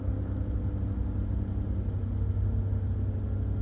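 Steady low engine rumble with a few steady hum tones, unchanging throughout.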